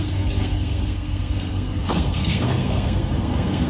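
Kawasaki–CSR Sifang C151B metro train standing at the platform with its steady low hum, and a single sharp clunk about two seconds in as the saloon doors open, followed by a brief hiss.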